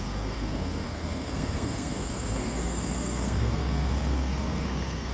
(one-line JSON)
{"title": "545台灣南投縣埔里鎮成功里種瓜路113號 - 藏機閣的第一聲", "date": "2015-09-16 00:49:00", "description": "Dendrocitta formosae, Birds singing in the ground.", "latitude": "23.95", "longitude": "120.89", "altitude": "548", "timezone": "Asia/Taipei"}